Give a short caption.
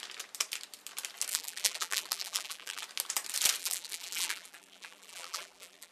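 Clear plastic bags holding model-kit runners crinkling as they are handled and lifted out of the box. It comes in irregular bursts.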